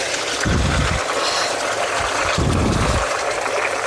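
Steady trickle of running water in a garden, with two brief low rumbles about a second in and around three seconds.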